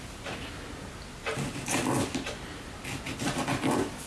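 Small kitchen knife cutting a tomato into wedges on a plastic board, with the tomato pieces being handled: two short bouts of soft cutting and scraping, about halfway through and near the end.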